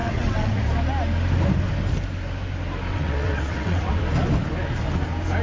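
A jeep's engine running with a steady low hum, heard from inside the cabin while driving. Light rattles and street voices sound over it.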